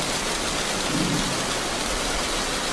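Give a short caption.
Steady rain falling, with about four low rumbles of thunder rolling through it.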